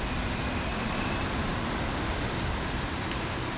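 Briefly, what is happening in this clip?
Hurricane wind and driving rain: a loud, steady rushing that swells and eases in gusts.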